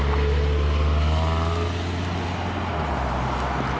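A Honda CR-V's engine running as the SUV pulls away, with a slowly rising tone over the first two seconds; its low hum eases after about three seconds.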